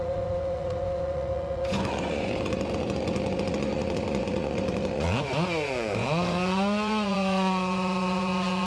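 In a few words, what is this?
chainsaw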